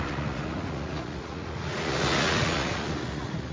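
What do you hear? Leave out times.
A tanker lorry passing close by on the road.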